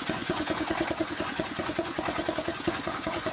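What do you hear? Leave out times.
Stationary engine running steadily with a rapid even pulse, driving a belt-fed circular saw as a mahogany board is pushed through the blade.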